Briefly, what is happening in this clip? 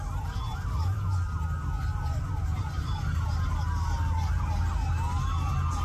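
Several police car sirens sounding at once, fast yelp sweeps overlapping slower rising-and-falling wails, over a steady low rumble.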